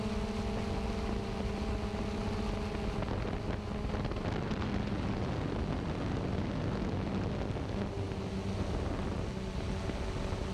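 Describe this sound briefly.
Xiro Xplorer G quadcopter's electric motors and propellers humming steadily in flight, picked up by its onboard camera.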